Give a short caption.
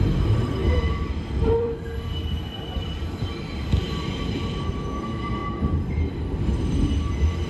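R62 subway car rolling through the station with a steady low rumble.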